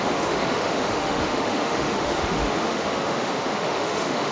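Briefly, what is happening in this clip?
Steady rushing of a river running over rapids.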